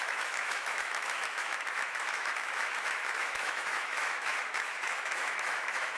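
A large audience applauding, a dense, steady clapping that starts to die away at the very end.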